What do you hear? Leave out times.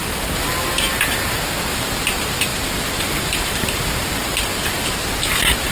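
Hand trimming of a bull's hoof: scattered quiet clicks of a cutting tool on hoof horn.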